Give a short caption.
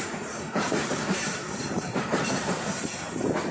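Long freight train of hopper wagons rolling past close by, wheels clacking rapidly over rail joints under a steady high hiss of steel wheels on rail.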